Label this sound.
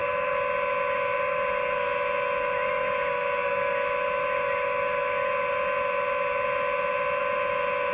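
drone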